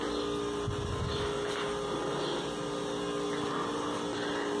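Steady electrical hum, with a soft low thump about a second in.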